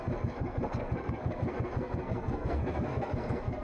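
Small fishing boat's engine running steadily, with an even low pulse of several beats a second.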